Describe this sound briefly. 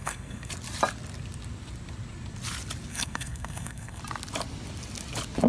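Hands kneading and squeezing slime mixed with Model Magic clay.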